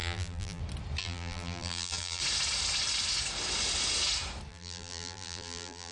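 A loud hiss lasting about three seconds, then quieter, evenly repeated rubbing strokes of a steel Japanese sword blade being worked by hand.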